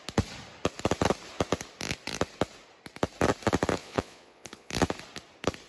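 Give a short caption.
Consumer fireworks grand finale: many cakes and aerial shells firing at once, a dense, nearly unbroken barrage of launch thumps, bangs and crackling breaks.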